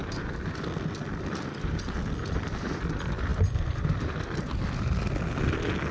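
Inline skate wheels rolling steadily over paving, with wind buffeting the microphone and a single knock about three and a half seconds in.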